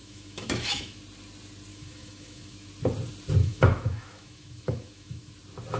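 Kitchen knife cutting raw peeled potatoes into dice on a wooden chopping board: a series of short knocks as the blade cuts through to the board, most of them from about three seconds in.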